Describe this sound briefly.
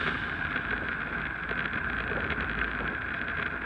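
Steady rushing of wind and tyre noise from a bicycle ridden along damp tarmac, picked up by a bike-mounted action camera.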